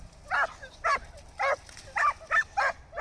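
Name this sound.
dog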